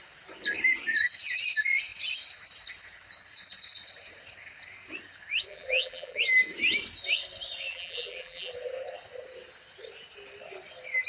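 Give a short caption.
Background nature recording of songbirds.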